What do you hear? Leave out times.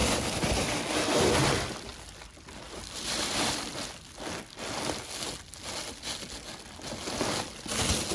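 Bubble wrap and plastic packaging rustling and crinkling in irregular bursts as plastic car tail lights are handled and unwrapped in a cardboard box, with a few dull thumps.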